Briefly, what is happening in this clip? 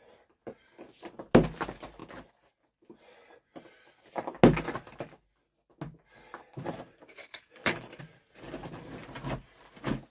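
A 20 lb sledgehammer striking rock.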